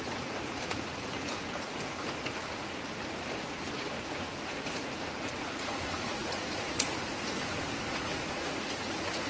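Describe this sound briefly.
Steady rainfall, an even hiss of rain, with a few sharp ticks standing out now and then.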